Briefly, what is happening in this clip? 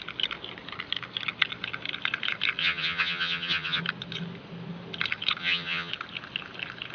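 Metal spoon stirring thick red slime in a small glass cup as homemade borax activator is mixed in.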